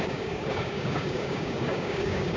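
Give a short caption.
Passenger coaches of a moving train heard from an open carriage window.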